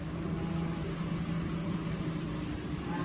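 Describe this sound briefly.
A car's engine heard from inside the cabin at speed, its note holding, dropping and climbing again several times with gear changes and throttle, over a steady rush of tyre and road noise on a wet track.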